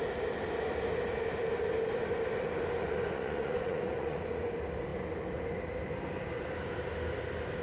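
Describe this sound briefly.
Minatomirai Railway Y500 series electric train running, heard from inside the passenger car in a tunnel.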